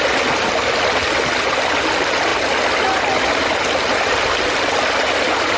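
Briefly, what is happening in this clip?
Steady slosh and rush of shallow muddy water, stirred by legs wading through it and a fine net pushed along on poles.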